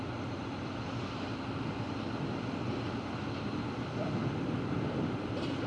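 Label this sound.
machinery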